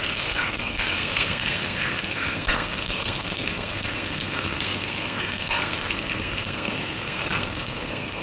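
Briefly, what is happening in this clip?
Hot tempering oil with mustard seeds, sesame seeds and green chilies sizzling as it is spooned over khandvi rolls: a steady high hiss with a few sharp clicks.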